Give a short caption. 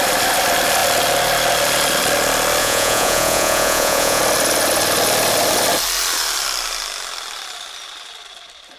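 Makita JR3050T corded reciprocating saw cutting through a 50×150 mm wooden board with a Bosch S 644 D blade, held into the cut by a constant 5 kg load.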